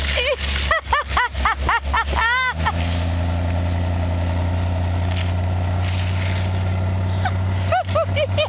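Range Rover's V8 engine pulling steadily at low speed, its pitch stepping up about two and a half seconds in. People laugh in quick bursts at the start and again near the end.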